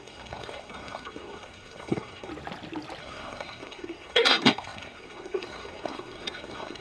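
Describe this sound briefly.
Water pouring and splashing, in a few louder gushes with quieter trickling between.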